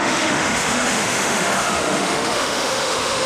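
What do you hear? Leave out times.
Boeing C-17A Globemaster III's four turbofan jet engines running on the ground, a steady rushing jet noise with a faint high whine over it.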